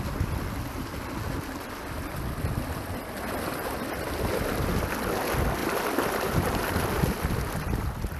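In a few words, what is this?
water outflow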